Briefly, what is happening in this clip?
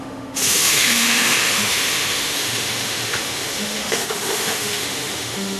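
Onion paste dropped into hot oil in a pressure cooker.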